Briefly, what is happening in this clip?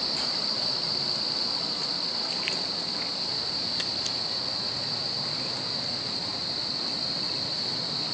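Steady night chorus of insects such as crickets, a continuous high-pitched trill that does not let up.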